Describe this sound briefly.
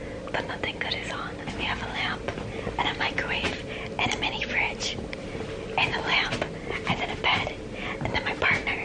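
Whispered talk in short bursts, over a faint steady hum.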